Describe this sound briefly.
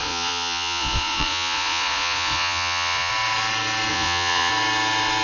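A small brushless motor belt-driving a dovetail grinding spindle with a sandpaper pad, running with a steady whine of several tones while it grinds the steel cross-slide dovetail.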